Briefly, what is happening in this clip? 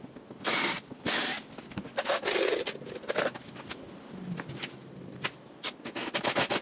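Tools and a plastic jar of screws being handled and set down on a plywood cabinet panel.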